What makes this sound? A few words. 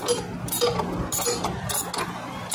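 ratchet wrench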